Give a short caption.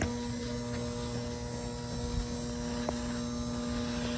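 Steady low electrical hum, several pitches held together, with a few faint brushing sounds and small clicks.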